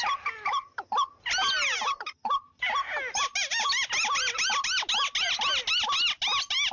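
Recorded calls of rice-field waterbirds played as a hunting lure: a fast series of high, arched notes, about four or five a second, with a short break about two and a half seconds in.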